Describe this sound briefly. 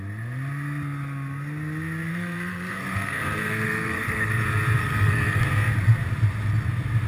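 Snowmobile engine running under way.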